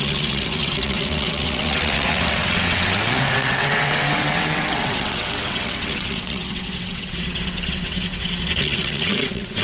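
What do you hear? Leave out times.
1937 Chevrolet coupe's engine idling steadily through its custom exhaust.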